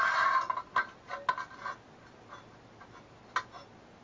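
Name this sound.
metal pipe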